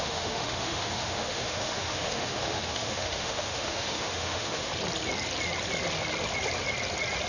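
Small waterfall spilling over rocks into a koi pond: steady splashing and trickling water.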